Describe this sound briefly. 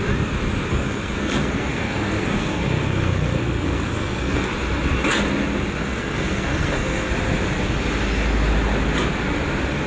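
Diesel engine of a Kobelco long-reach excavator running steadily under load while it digs.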